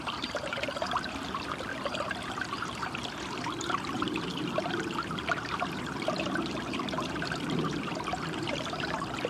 Colchester, Colchester, Essex, UK - Babbling Brook
made in friday woods on Saturday 27th of February 2015. Cold day, little bit of wind around 3.45pm